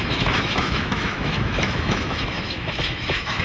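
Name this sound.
steam locomotive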